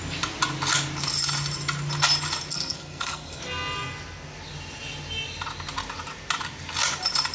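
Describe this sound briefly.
Metallic clicks and clacks of a brass key turning in an IHS Kilit rim gate lock as its bolts are thrown and drawn back, with keys jangling against the lock body; the clicks come irregularly, some in quick runs, over a steady low hum.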